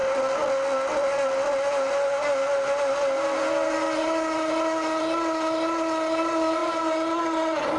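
Bimetal hole saw cutting 3/8-inch steel plate in a milling machine at slow spindle speed, making a loud, steady squealing noise. A second, lower pitch joins it about a third of the way in, and the squeal breaks up into a rougher grinding for about two seconds near the end. The noise comes from the teeth biting and throwing chips while the oiled cut is going well.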